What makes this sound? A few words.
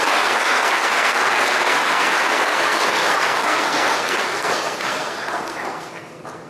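applause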